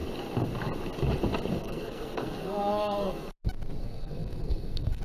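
River rapid rushing through rocks. A person gives a short call about two and a half seconds in, and after a brief dropout the rushing water is louder.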